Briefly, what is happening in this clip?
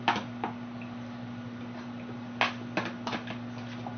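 Metal spoon scraping and clicking against the inside of a clear plastic tub in short clusters, three bursts of clicks, over a steady low hum.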